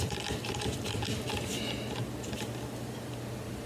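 A quick, irregular run of small sharp clicks and taps, thinning out about two and a half seconds in. These are a screwdriver and metal rifle parts being handled as the stock screw of a Henry lever-action .22 is tightened down.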